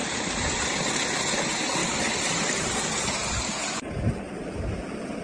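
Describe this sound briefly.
Fast-flowing mountain creek water rushing and splashing right at the microphone, steady and dense.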